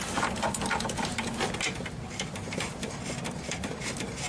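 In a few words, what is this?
A/C line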